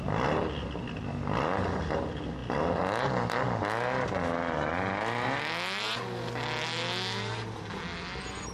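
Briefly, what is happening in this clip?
Turbocharged 2.0-litre four-cylinder engine of a modified Lancia Delta Integrale EVO2 race car revving hard, its pitch climbing and falling through the gears.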